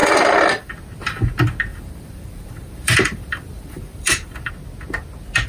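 Small clicks and taps of a Makita DCF203 cordless fan's plastic housing and screws being handled during disassembly. A rapid run of clicking stops under a second in, then scattered light clicks follow, with two louder ones about three and four seconds in.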